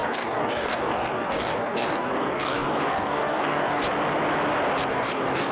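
Radio-controlled model airplane engine running in flight, heard from a camera on board, under heavy wind rush on the microphone; a faint steady hum comes in about halfway through.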